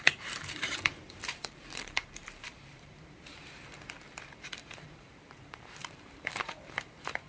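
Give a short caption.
Folded paper puppet being worked by hand.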